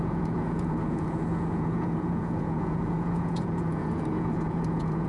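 Steady cabin noise inside a Boeing 737-800 taxiing, heard over the wing: the engines' running drone mixed with air-conditioning rush, with a constant low hum.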